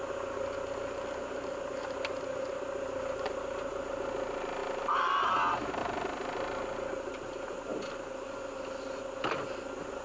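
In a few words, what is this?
animal calls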